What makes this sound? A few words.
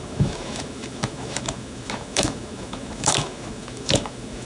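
slime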